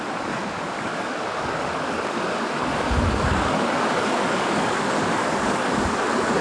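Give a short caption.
Shallow creek water running and rippling over flat rock shelves.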